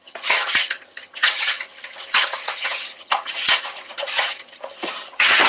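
Broom bristles sweeping a rubber floor mat in short, noisy strokes about once a second, with a few light knocks. Near the end a much louder sudden burst of noise cuts in.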